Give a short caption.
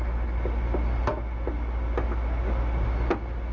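Metal spoon stirring a thick flour batter in a stainless steel bowl.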